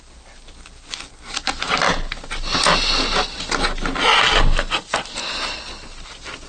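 Hands working a foam gasket strip around a plastic trunk insert: rubbing and scratching handling sounds, with a few louder scrapes about two, three and nearly four and a half seconds in.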